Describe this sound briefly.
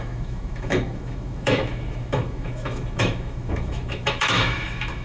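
Light clicks and taps of the receptacle bracket and plastic light receptacle being handled against the bath fan's sheet-metal housing: a handful of separate knocks.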